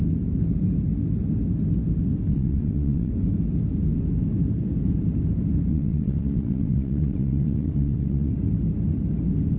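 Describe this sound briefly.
Boeing 737-800's CFM56-7B turbofan engines at climb power just after takeoff, heard inside the passenger cabin as a steady low rumble with no change in pitch or level.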